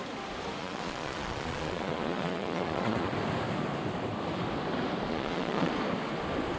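Muddy, flood-swollen creek rushing over rocks in small whitewater rapids, a steady rush of water.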